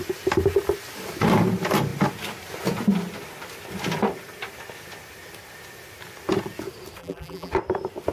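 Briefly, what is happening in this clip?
Handling and tipping out a black plastic bucket of potato plants into a wheelbarrow: knocks and scrapes of the bucket against the barrow, with soil and roots tumbling and rustling.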